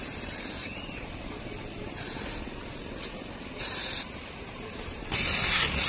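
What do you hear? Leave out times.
Compressed-air paint spray gun hissing in short bursts as it is triggered on and off.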